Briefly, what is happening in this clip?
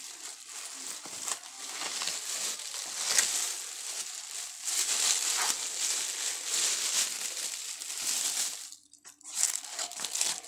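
Clear plastic wrapping crinkling and crackling as it is pulled off a parcel and bunched up by hand.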